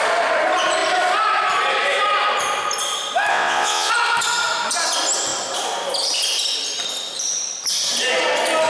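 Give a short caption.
A basketball bouncing on a gym floor during play, with players' indistinct shouting and chatter throughout. Everything echoes in a large hall.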